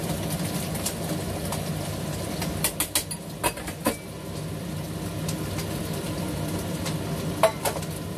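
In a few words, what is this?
frying food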